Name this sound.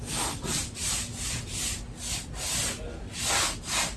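paintbrush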